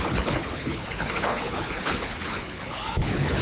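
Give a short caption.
Tornado-force wind and heavy rain battering a phone microphone: a loud, rough rush of noise with scattered knocks of flying debris.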